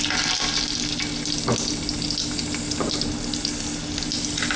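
Jack crevalle fillets frying in hot butter and olive oil in a skillet: a loud crackling sizzle as a fillet goes into the fat at the start, settling into a steady sizzle with scattered pops. A steady low hum runs underneath.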